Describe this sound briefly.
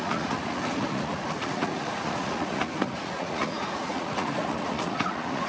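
Miniature railway train running along its track: a steady rumble of wheels on rail, scattered with light clicks.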